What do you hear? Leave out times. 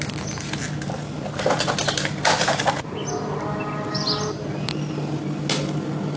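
A bar of chocolate being rubbed by hand against a grater.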